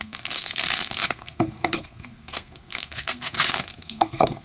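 Wrapper of a hockey trading-card pack crinkling and tearing as it is opened by hand, in two clusters of rustling with light clicks between.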